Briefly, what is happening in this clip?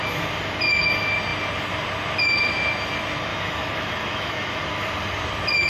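Touchscreen control panel of a check weigher beeping at each key press: about two dozen short high beeps at irregular intervals, often two or three in quick succession, over a steady mechanical hum of machinery.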